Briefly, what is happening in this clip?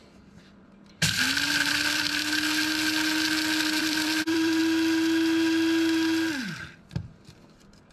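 Electric blade spice grinder grinding roasted whole spices (cumin, coriander, fennel and fenugreek seeds, cardamom pods, cinnamon, a dried red chili) to powder.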